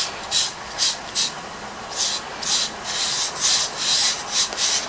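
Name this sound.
pastel applicator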